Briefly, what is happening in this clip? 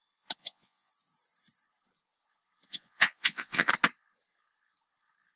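Computer keyboard keystrokes.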